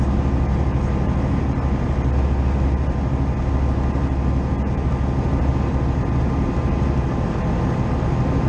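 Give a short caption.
Tecnam P2002 JF's Rotax 912 engine and propeller running steadily in flight, a constant low drone heard from inside the cockpit.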